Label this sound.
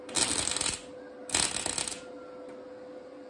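welder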